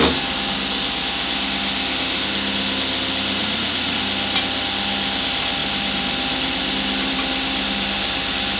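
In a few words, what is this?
belt grinder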